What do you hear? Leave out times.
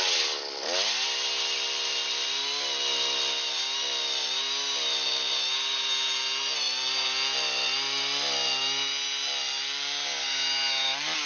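Gas-powered ice auger boring a hole through lake ice.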